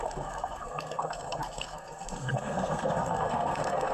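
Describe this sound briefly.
A scuba diver breathing underwater through an open-circuit regulator.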